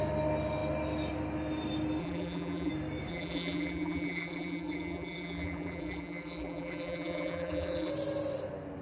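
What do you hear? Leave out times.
Metrolink bilevel passenger coaches rolling slowly past as the train slows for its station stop, the wheels squealing with several steady high tones over a low rumble.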